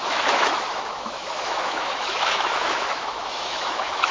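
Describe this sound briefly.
Ocean waves washing and splashing.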